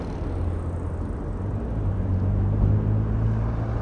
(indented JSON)
{
  "title": "Berlin: Vermessungspunkt Maybachufer / Bürknerstraße - Klangvermessung Kreuzkölln ::: 19.12.2011 ::: 19:03",
  "date": "2011-12-19 19:03:00",
  "latitude": "52.49",
  "longitude": "13.43",
  "altitude": "39",
  "timezone": "Europe/Berlin"
}